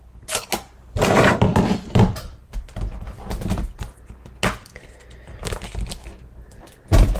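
Stamping handling sounds: a plastic ink pad case and a clear acrylic stamp block clicking and knocking as the stamp is inked and pressed, with a short rustle and two sharp clicks.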